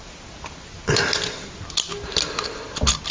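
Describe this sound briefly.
A series of small metallic clicks and scrapes as a diamond knife sharpener is handled and its metal rod pulled out.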